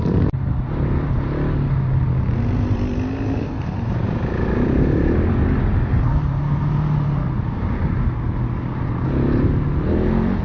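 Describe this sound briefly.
Single-cylinder four-stroke dirt bike engine running under way on a trail ride, its pitch rising and falling repeatedly with throttle and gear changes.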